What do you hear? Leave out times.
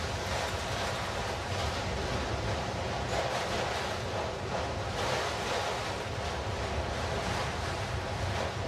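Freight train of enclosed autorack cars rolling past close by.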